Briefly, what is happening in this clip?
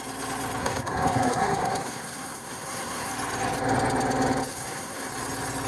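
Small benchtop bandsaw running, its blade cutting through a balsa wood blank.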